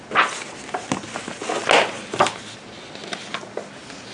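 Magazines and papers being handled and shuffled: a few short rustles and light knocks, the sharpest about two seconds in.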